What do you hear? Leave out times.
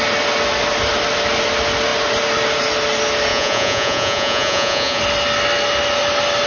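SKIL corded circular saw running through a cut in a wooden board, with a vacuum hose on its dust port drawing off the sawdust.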